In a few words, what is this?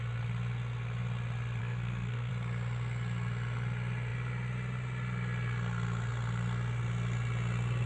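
tractor engine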